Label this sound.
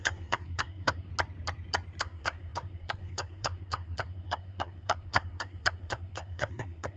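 ticking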